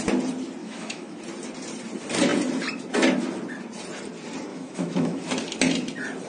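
Scattered clicks, knocks and scrapes of a clay pot nest being handled and opened inside a wire cockatiel cage, with a couple of brief squeaks.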